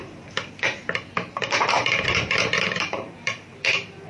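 Spoon stirring a liquid mixture in a small glass bowl, clicking and scraping against the glass in quick irregular taps. The taps are sparse at first, busiest in the middle, and end with one sharper click.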